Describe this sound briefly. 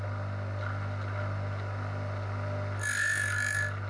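Electric piston ring end-gap grinder: its motor runs with a steady low hum while the ring end is touched against the grinding wheel in six short bursts of grinding, in three pairs, taking a cut of about two thousandths of an inch in small steps.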